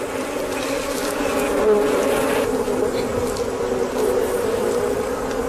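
A swarm of African honeybees buzzing around their hive, a dense steady drone that swells briefly about two seconds in; the colony is stirred up by the honey raid.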